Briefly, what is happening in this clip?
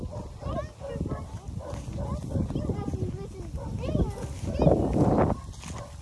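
People's voices in the open.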